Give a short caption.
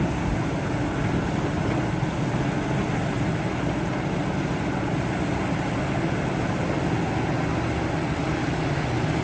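Heavy diesel engine of a Liebherr 974 excavator running steadily under load while it loads a dump truck.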